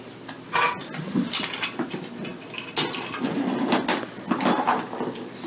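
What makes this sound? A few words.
plastic toys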